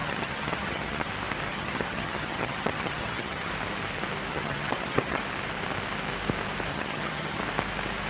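Steady hiss with a scattered handful of faint clicks and pops: the background noise of an old 1960 film soundtrack.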